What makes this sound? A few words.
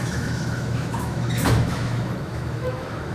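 elevator door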